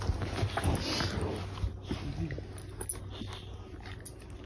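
A Rottweiler chewing and tearing at a plush stuffed toy, with mouth sounds and sniffing. The chewing is busiest in the first two seconds, then thins to scattered small clicks.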